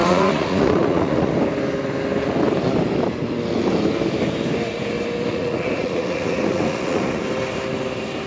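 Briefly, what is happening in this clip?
Stunt sport bike's engine running and being revved during slow-speed stunt riding.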